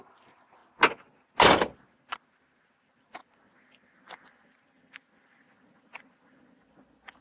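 Footsteps on asphalt, sharp steps about once a second, with two loud knocks between a half and two seconds in. A low rumble starts to build near the end.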